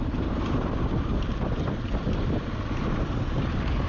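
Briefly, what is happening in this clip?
Dual-sport motorcycle engine running as the bike climbs a rocky trail.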